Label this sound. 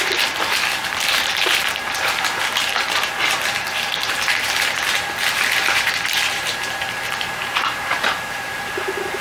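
packaging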